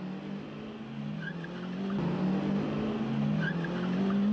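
Small hatchback gymkhana car driven hard, its engine revving up and down, with short tyre squeals about one and a half seconds in and again near the end. The engine is loudest near the end.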